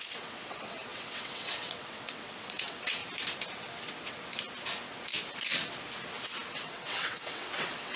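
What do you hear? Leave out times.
Scattered metal clinks and knocks from hand tools and nuts on an ATV's rear wheel hub as it is taken apart.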